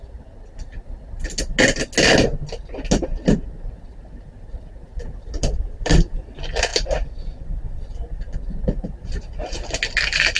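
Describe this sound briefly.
Handling noises: scattered knocks and clicks.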